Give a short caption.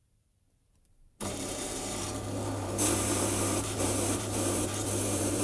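Drill press running and boring a hole through a laminated chipboard base.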